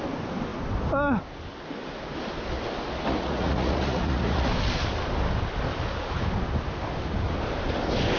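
Waves surging and washing against the concrete blocks of a rock wall, with wind buffeting the microphone. About a second in, a brief loud sound falls steeply in pitch.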